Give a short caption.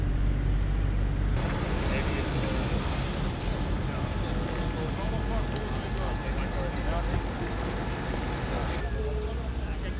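A large vehicle engine idling with a steady low hum, with voices talking in the background.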